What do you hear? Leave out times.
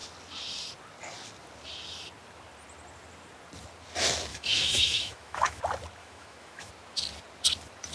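Fly line being stripped in by hand through the rod guides while playing a hooked trout.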